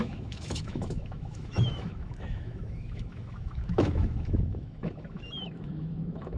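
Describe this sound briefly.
Sea water slapping against the hull of a small open skiff, with wind on the microphone and occasional sharp knocks of fishing gear against the boat.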